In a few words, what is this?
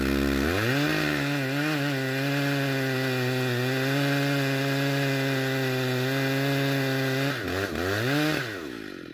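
chainsaw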